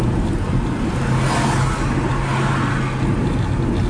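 Road noise inside a moving car: a steady low rumble of engine and tyres, with a low hum standing out from about one to three seconds in.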